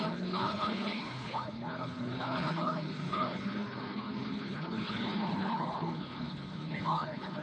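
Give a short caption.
Several speedway junior sedans racing on a dirt oval, their engines running steadily with repeated rises and falls in pitch as the drivers come on and off the throttle through the turns.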